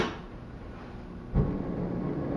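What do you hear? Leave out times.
A lead-melting pot's heat source being fired up.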